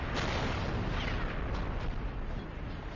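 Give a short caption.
Bomb explosion: a sudden loud blast.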